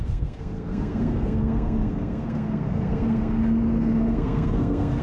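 Road traffic: a vehicle engine humming steadily over a low rumble, the hum coming in about half a second in.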